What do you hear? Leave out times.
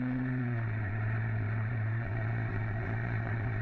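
Two-stroke motorized-bicycle kit engine fitted with a reed valve, running steadily under throttle while riding.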